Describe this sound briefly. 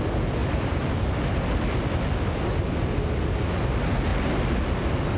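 Tornado-force wind: a loud, steady rushing noise with no letup, heaviest in the low end.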